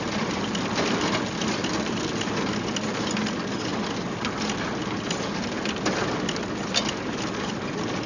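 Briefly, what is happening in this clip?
Hagedorn Wisent potato harvester running, its rod chains and sorting table rattling steadily, with many small clicks and knocks of potatoes tumbling over the rods above a faint steady low drone.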